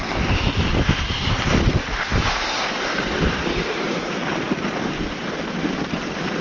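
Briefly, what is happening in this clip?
Alpine skis hissing and scraping over packed snow on a steady descent, with wind buffeting the chest-mounted microphone and occasional knocks as the skis ride over bumps.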